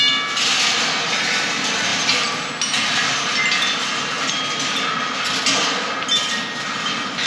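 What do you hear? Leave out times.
George Rhoads' 1974 Electric Ball Circus rolling-ball sculpture running: balls rattle along wire tracks and knock into its percussion pieces. The result is a continuous busy clatter, with short ringing tones at many different pitches.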